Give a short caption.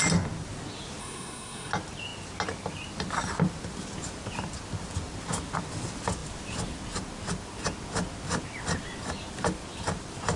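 Hand screwdriver working small screws out of an old GEC telephone bell's base plate: a run of light, even ticks, with sharper clicks and clinks as small metal parts are lifted off and set down.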